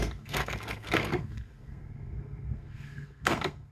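Metal hand tools (screwdrivers, pliers) clinking and clattering against each other as a hand rummages through a small tray of them: a few sharp rattles in the first second and a half, and another about three and a half seconds in.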